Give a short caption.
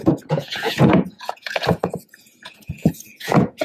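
Cardboard album box being opened and its card and paper inserts handled: irregular rustles, scrapes and light taps of card on card.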